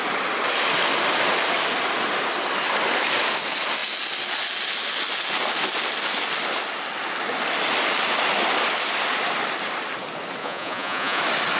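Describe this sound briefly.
Small waves breaking and washing up on a sandy shore.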